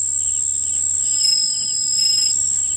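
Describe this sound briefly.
Night insect chorus: a steady, high-pitched cricket trill.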